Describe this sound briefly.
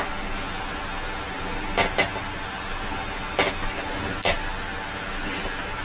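Scattered light clicks and taps, about seven, from a paint brush, paint palette and plastic model-kit parts being handled on a cutting mat during wash painting.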